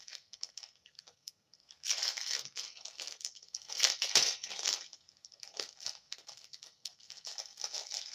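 Small clear plastic bags of diamond-painting rhinestones crinkling as they are handled, loudest from about one and a half to four and a half seconds in, then lighter crackles.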